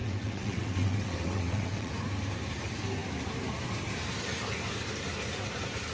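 Water gushing from a hose pipe and splashing steadily into standing water in a pit, the pipe fed by a submersible pump. A steady low hum runs underneath.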